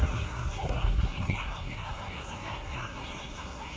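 A dense chorus of many short waterbird calls overlapping throughout, over a low rumble that is strongest in the first second and a half.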